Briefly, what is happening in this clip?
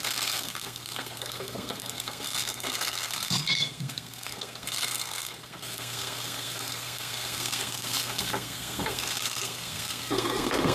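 Kitchen cooking sounds: food sizzling in a frying pan, broken up by handling, stirring and rustling, with a few sharp clicks.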